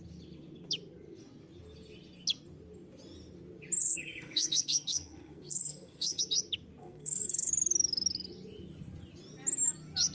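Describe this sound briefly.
A male Van Hasselt's sunbird (kolibri ninja) singing in bursts: sharp, very high chips, short fast buzzy trills and quick descending whistles.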